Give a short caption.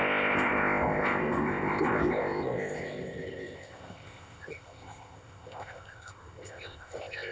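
Birds chirping.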